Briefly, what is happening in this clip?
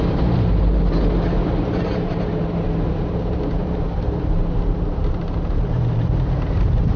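Off-road 4x4's engine running at low speed while the vehicle drives along a sandy dirt trail.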